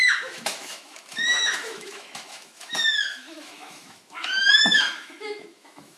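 Girls shrieking in high-pitched cries, about four of them a second or two apart, the loudest near the end, as they wrestle on the floor, with a few knocks in between.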